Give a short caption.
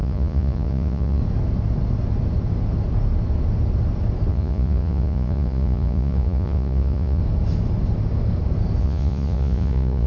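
Caterpillar C13 ACERT diesel engine of a NABI 40-foot transit bus running steadily, heard from the rear seats inside the bus with its ZF Ecomat automatic transmission, a deep steady drone.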